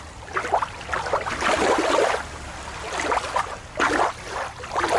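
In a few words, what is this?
water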